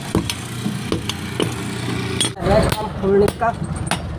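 Hammer striking a steel chisel to break up a concrete floor: a series of sharp, separate metallic blows, irregularly spaced about half a second to a second apart.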